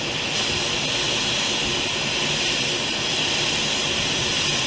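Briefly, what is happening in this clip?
Hot air rework station blowing a steady, high hiss as it reflows a chip on a laptop screen's circuit board.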